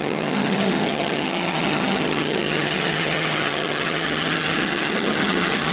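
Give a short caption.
Diesel pulling tractor's engine held at full throttle under the load of the sled, a steady high-revving drone.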